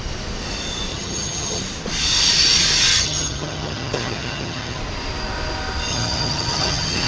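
Double-stack intermodal freight train's well cars rolling past with a steady low rumble of steel wheels on rail and faint high wheel squeal. A louder high hiss rises for about a second and a half, a little over one and a half seconds in.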